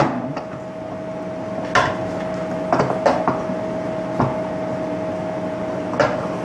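About seven scattered sharp clicks and knocks, like small objects handled and set down on a table, over a steady electrical hum.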